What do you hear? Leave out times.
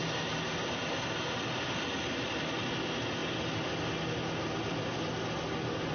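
Jet engines of a taxiing Boeing 737 running at low thrust.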